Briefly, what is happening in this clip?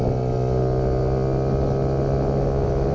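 Stomp pit bike's single-cylinder engine running hard through the gears. The engine note climbs on the straights and drops sharply several times as the rider changes gear and slows for corners.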